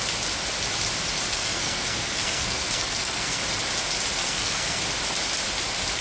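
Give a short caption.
Thunderstorm rain falling steadily on garden foliage and grass: an even hiss full of small drop ticks.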